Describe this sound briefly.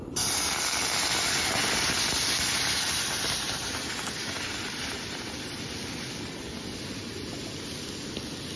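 Food or liquid going into a hot pan.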